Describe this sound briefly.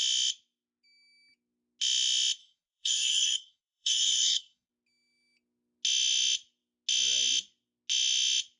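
System Sensor B200SR sounder base sounding a loud, high-pitched alarm tone in the temporal-3 pattern.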